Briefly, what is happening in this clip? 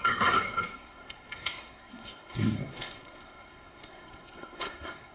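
Knocks, clicks and rattling of a printer's power-supply circuit board being flipped over and handled on a workbench.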